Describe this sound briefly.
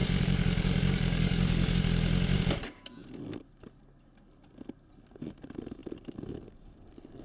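BMW S1000XR inline-four engine running.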